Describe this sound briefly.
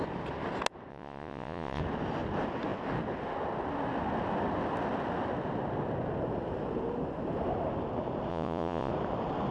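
Steady wind noise on the microphone of a camera carried in free paraglider flight, the airflow rushing over it without a break.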